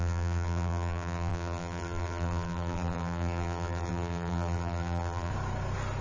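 Farm tractor's diesel engine running steadily as the tractor, pushing a front blade, drives along a dirt track.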